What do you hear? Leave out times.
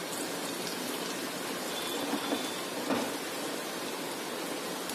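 Hot oil in a kadai sizzling and crackling steadily as balls of fenugreek-and-moong-dal batter (methi gota) deep-fry, with scattered sharper pops.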